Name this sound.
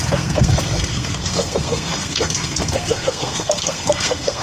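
running water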